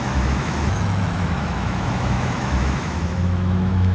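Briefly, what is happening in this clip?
Street traffic noise.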